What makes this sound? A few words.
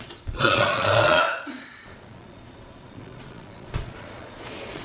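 burp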